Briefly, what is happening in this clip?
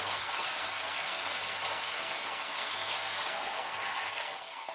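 Fresh curry leaves spluttering and crackling as they hit hot sesame oil in a kadai with fried chana dal and dried red chillies, the tempering stage of a tamarind-rice paste.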